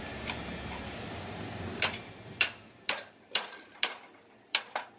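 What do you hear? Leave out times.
Hammer knocking oyster shells against a blade set in a log, cracking them open.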